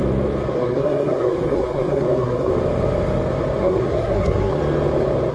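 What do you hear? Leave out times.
Steady engine and road noise from riding in slow city traffic, with no marked revving or impacts.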